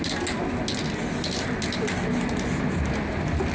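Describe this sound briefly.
Aerosol spray-paint cans hissing in a series of short bursts, over a steady low background hum.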